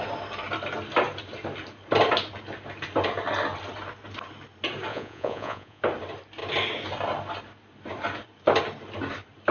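A spatula scraping and knocking against an aluminium pot as a thick mash of tapioca and chicken is stirred together, in irregular strokes about one or two a second.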